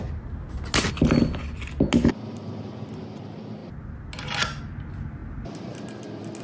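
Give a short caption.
Scattered sharp clicks and taps of metal and polymer parts being handled and fitted on an AR-style rifle lower receiver.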